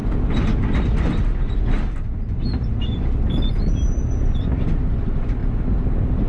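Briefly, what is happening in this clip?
Bus running, heard from the driver's cab: a steady low rumble of engine and road noise.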